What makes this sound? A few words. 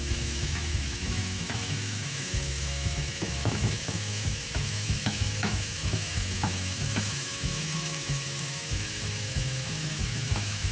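frying food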